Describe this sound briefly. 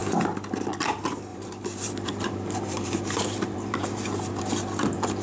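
Small cardboard product box being handled and opened by hand: scattered clicks, taps and crackles of the card and its flaps, over a steady low hum.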